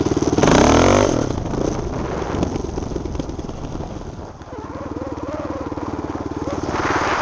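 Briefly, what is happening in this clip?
Dirt bike engine running as the bike rides through snow, its note rising and falling with the throttle.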